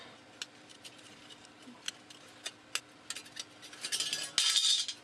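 Small metal clicks and scraping as a metal RF shielding can is worked off a circuit board, with a louder burst of scraping and rattling about three and a half seconds in.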